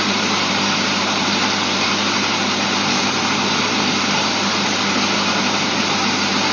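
Steady low hum of aquarium pumps with an even hiss over it, unchanging throughout.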